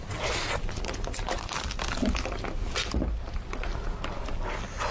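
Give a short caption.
Whole durian being pulled apart by hand: irregular crackling and tearing of the spiky husk and its fibrous white lining, heard close up.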